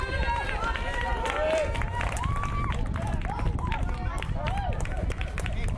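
Several people's voices talking and calling out over one another, with a steady low rumble underneath.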